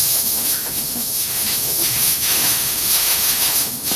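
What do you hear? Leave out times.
Water from a garden hose spraying onto pigs in a pen: a continuous hissing spray with splashing against their backs and the floor as they are bathed.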